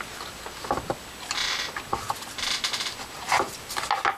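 Light clicks and taps of a screwdriver working a short screw into the reel seat of a Penn Senator 4/0 reel, with two short spells of rubbing and a few knocks as the metal reel is handled and turned over on the bench mat.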